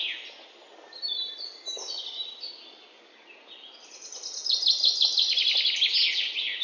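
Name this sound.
songbird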